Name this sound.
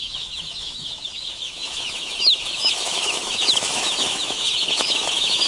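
chicks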